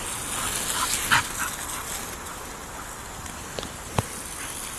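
A Staffordshire bull terrier giving a few short whimpers about a second in, over a steady hiss from a garden hose spray. Two sharp clicks come near the end.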